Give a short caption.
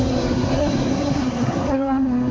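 A DJI F550 hexacopter's six motors and propellers whirring, recorded from on board during fast flight. Their pitch swoops up and down again and again as the throttle changes, over a steady high-pitched whine.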